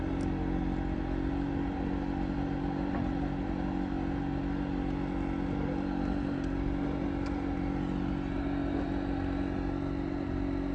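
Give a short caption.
Small engine running steadily at a constant speed, an even hum that does not change.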